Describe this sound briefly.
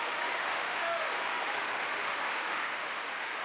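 A large audience applauding, a standing ovation.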